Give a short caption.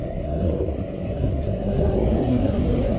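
Wind buffeting a camera microphone on a paraglider in flight.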